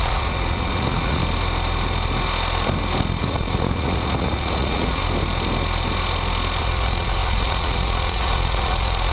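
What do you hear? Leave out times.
Align T-REX 600E Pro electric RC helicopter heard from a camera on its canopy in flight, running on a 6S pack: a steady rotor hum with a high, steady motor whine above it. Wind buffets the microphone throughout.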